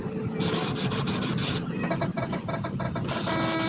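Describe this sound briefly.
Waterproof silicon carbide sandpaper rubbed back and forth by hand over the wet plastic body panel of a Honda Click 125i scooter, faint, quick repeated strokes, wet-sanding out a scratch.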